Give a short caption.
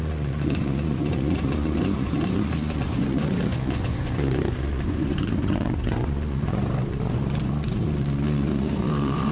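Off-road vehicle engine running while riding, revving up and down in pitch, with scattered rattling knocks over rough ground.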